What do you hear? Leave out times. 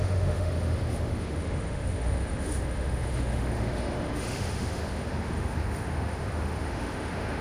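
Street traffic.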